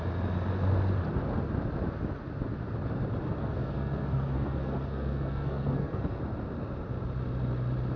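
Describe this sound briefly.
Motorcycle engine running on the move, with wind and road noise.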